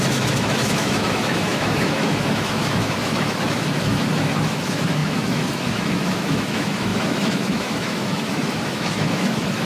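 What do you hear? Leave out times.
Tyre shredding and crushing line running, with belt conveyors carrying shredded rubber chips: a steady, dense mechanical rumble with continuous fine clattering.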